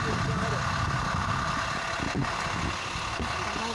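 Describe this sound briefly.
Muffled background voices over a steady, engine-like hum, with a few short knocks.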